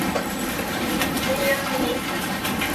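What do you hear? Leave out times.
Steady rolling noise heard inside a vintage wooden passenger coach moving along the track: a continuous rumble of wheels on rail, broken by a few sharp knocks.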